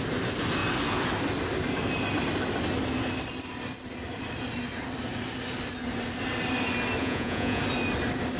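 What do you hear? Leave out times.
Freight train of highway trailers rolling past at close range: a loud, steady rumble of wheels on rail.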